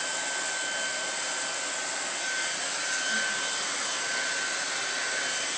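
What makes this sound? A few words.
hair dryer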